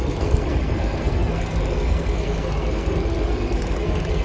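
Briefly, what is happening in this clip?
Scania K230UB bus's rear-mounted five-cylinder diesel engine and ZF Ecomat automatic gearbox running steadily as the bus drives, heard inside the passenger saloon as a deep, even rumble over road noise. The uploader says this engine has some kind of turbo leak.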